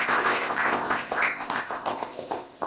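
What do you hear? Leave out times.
Audience applauding.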